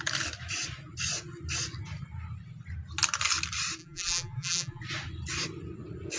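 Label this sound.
spray can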